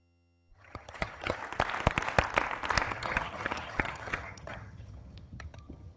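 Audience applauding. It cuts in about half a second in and dies away over the next four seconds, leaving quiet room tone with a few faint knocks.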